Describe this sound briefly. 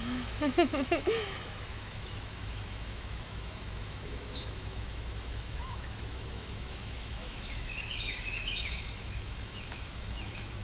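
Steady high-pitched insect trill, like crickets, over a low outdoor rumble.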